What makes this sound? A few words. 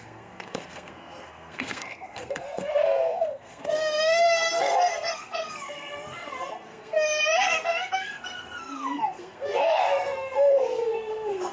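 baby laughter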